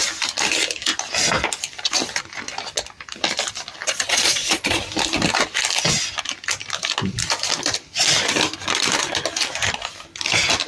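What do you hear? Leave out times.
A sheet of lined notebook paper being folded by hand into a paper airplane: irregular crinkling and rustling as the creases are pressed flat and hands slide over the paper.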